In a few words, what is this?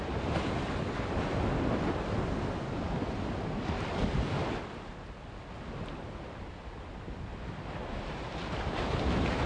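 ocean waves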